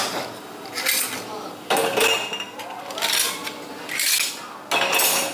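Ladles and other kitchen vessels clattering against each other and the dishwasher rack as they are loaded in, a sharp clatter about once a second.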